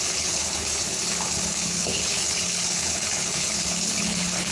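Onions sizzling as they fry in hot oil in a pan, a steady hiss.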